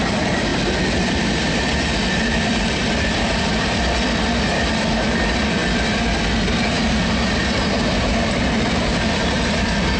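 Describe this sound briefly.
Freight train's covered hopper and gondola cars rolling past: a loud, steady rumble and rattle of steel wheels on the rails, with a faint high ringing from the wheels.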